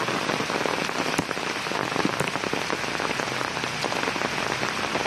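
Heavy monsoon rain pouring steadily onto trees and muddy ground, with many separate drop hits close by.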